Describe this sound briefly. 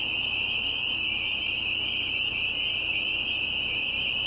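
Spring peepers calling in a dense, continuous, shrill chorus at a wetland.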